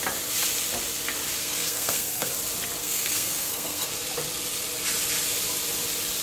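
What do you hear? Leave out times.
Udon noodles and bean sprouts sizzling on a hot flat iron griddle as they are stir-fried, with frequent clicks and scrapes of the spatulas on the griddle.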